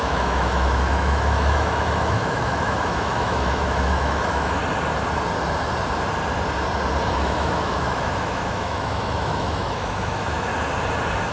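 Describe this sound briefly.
Heat gun blowing hot air onto a car's interior door trim panel, a steady rushing hum from its fan and airflow.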